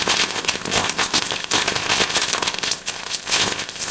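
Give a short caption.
Clear plastic packaging bags crinkling as doll clothes on plastic hangers are handled.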